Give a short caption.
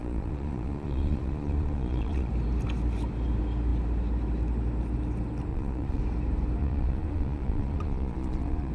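Water sloshing and splashing as a man wades and works a fish net and a wooden stick in shallow muddy water, over a steady low hum.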